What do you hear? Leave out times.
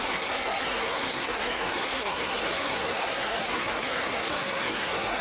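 Flameproof lab disperser running: its electric motor and the disperser blade churning liquid in a square tin make a steady, even rushing noise.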